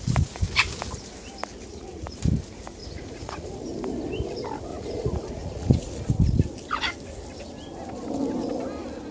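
A flock of chickens, hens and chicks, clucking and calling as they crowd in to eat thrown kitchen scraps, with scattered short clicks and a few low thumps.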